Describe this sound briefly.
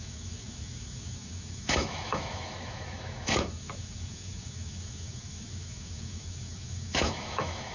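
Pneumatic actuator of a rotary-valve piston filling machine cycling on a short, slow stroke.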